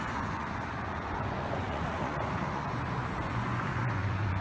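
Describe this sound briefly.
Busy road traffic of cars, vans and scooters: a steady wash of engine and tyre noise.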